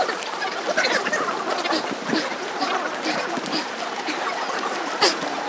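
Busy outdoor background of faint, indistinct voices and calls, with one short knock about five seconds in.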